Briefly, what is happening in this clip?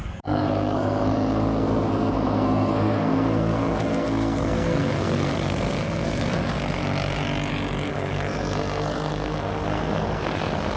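Several Royal Enfield 650cc parallel-twin race motorcycles running hard on the track, their engines overlapping in a loud, continuous note whose pitch shifts as they accelerate and shift.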